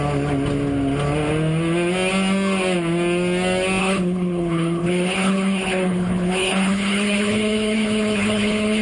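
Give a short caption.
A Kia one-make race car's engine heard from inside the cabin at racing speed. Its note climbs and falls with throttle and braking, with several sudden steps in pitch at the gear changes.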